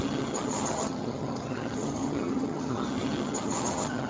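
Pen scratching on paper in short bursts of strokes, about half a second to a second in and again near the end, faint over a steady low room hum.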